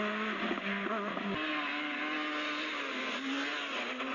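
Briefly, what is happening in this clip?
Kit car and Super 1600 rally cars, among them a Peugeot 306 Maxi and a Citroën Saxo S1600, with their engines revving high. The pitch climbs and drops again and again through gear changes and lifts. The sound jumps abruptly from one car to the next several times.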